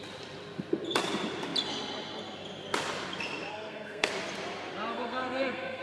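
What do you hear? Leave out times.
Badminton rackets striking a shuttlecock in a rally.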